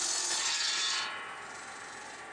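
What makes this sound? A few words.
circular saw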